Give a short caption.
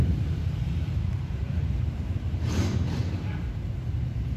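Motorcycles pulling away and riding past, led by the deep, loud exhaust rumble of a Harley-Davidson V-twin bagger.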